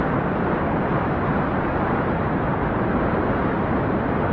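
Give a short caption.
Loud, steady rush of whitewater rapids churning around a rowed raft, with no let-up.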